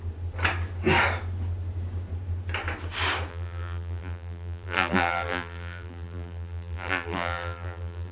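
A man breathing out hard in short hissy breaths, about one every two seconds, in time with his ab reps on a weight bench, over a steady low electrical hum.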